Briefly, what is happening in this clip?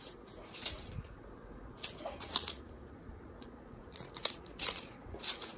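Pokémon card packaging, plastic and foil, crinkling and tearing in short rustles on and off.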